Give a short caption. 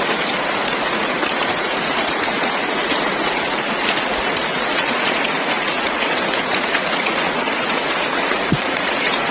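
Rain falling and dripping on rainforest foliage and leaf litter, under a steady high-pitched drone.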